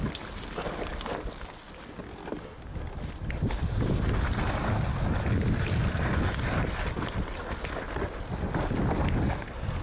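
Mountain bike riding down a muddy trail: wind buffeting the microphone over tyre noise, with frequent short rattles and knocks from the bike. The rumble gets louder about three seconds in.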